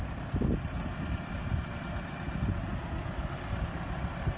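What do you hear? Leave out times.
Başak tractor's diesel engine running steadily as it pulls a corn inter-row cultivator through the field. Irregular low buffeting bursts come and go.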